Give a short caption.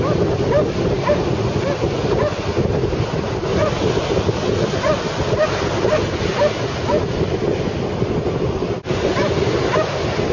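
Ocean surf breaking and washing up the beach, with wind buffeting the microphone.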